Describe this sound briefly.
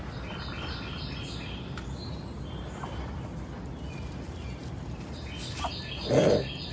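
Outdoor ambience: small birds chirping in quick trills in the background over a steady low hiss.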